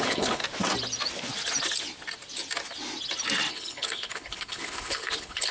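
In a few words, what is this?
hand tools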